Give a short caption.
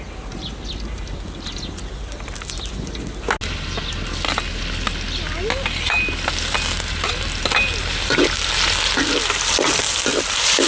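Chopped garlic sizzling in hot oil in a steel wok, with a metal ladle scraping and tapping against the pan as it is stirred.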